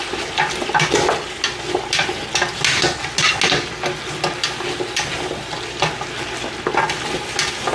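Beef and chopped carrots, onions and celery sizzling in bacon fat in an enamel stockpot while being stirred with a slotted spatula. A steady frying hiss with sharp ticks and pops at irregular moments.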